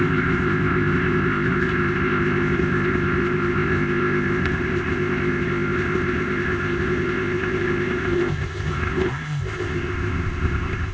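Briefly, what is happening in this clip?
Sig Kadet LT-40 model airplane's small engine running close to the microphone with its propeller turning, mostly at a steady speed.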